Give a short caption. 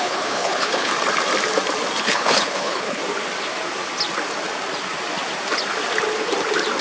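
Canal water running and trickling past a debris clog, with splashes as a long pole is jabbed into the water and trash.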